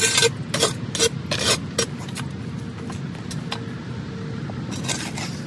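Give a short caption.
Metal shovel blade scraping across loose soil on the floor of a raised garden bed.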